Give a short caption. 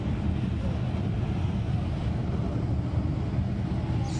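A field of winged sprint cars racing on a dirt oval, their methanol-burning V8 engines running together in a steady, dense din.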